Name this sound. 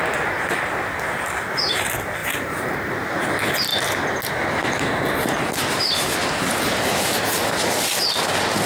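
bird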